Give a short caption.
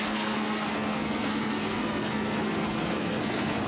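Lobster boat engine droning steadily under heavy wind noise on the microphone and waves slapping the hull.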